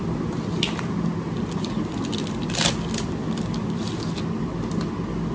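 Small clicks and light rustles of handling over a steady low room hum, the sharpest click about two and a half seconds in.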